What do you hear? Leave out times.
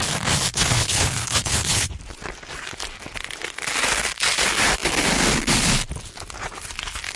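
Red Velcro hook-and-loop strips being peeled apart slowly by hand.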